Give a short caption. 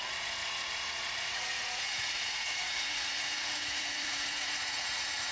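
Cordless electric caulking gun's motor whirring steadily as it drives the plunger, pushing out a bead of urethane windshield adhesive.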